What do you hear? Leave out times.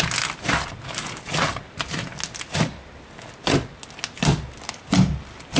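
Crunchy slime with beads mixed in, squeezed, kneaded and poked by hand.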